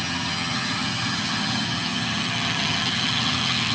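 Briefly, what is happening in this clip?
Diesel engine of a single-drum road roller running steadily as the roller travels over the road bed, a constant low engine hum throughout.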